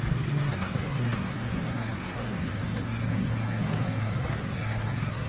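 Small 6.5 hp single-cylinder engine running steadily and driving a grass chopper by belt, the rotor spinning with nothing fed in. It makes an even mechanical hum over a rushing noise.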